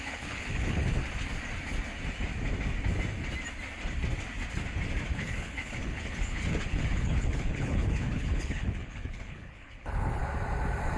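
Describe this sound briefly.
A freight train of open wagons rolls past with a low rumble and the clatter of wheels over rail joints.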